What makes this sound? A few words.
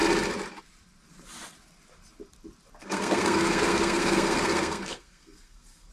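sewing machine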